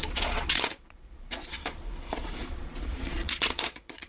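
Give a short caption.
A cat-shaped pencil sharpener being batted and knocked about a desktop by a kitten: an irregular clatter of sharp taps and knocks as it hits and skids on the desk, over a steady low hum.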